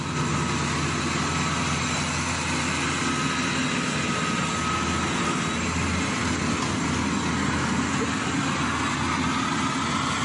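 Rice combine harvester's diesel engine running steadily, with a faint high whine that comes and goes above the drone.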